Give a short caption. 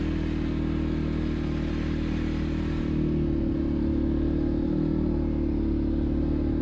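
CFMoto 450L ATV engine running under way with a steady drone.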